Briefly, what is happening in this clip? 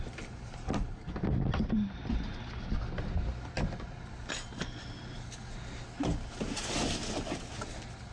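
Boxes and items knocking and thumping against one another and the metal sides of a dumpster as they are shifted and dug through, about a dozen knocks.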